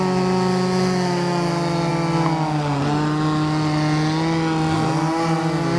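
A motor runs steadily with a few held pitches, one of them dropping slightly about halfway through.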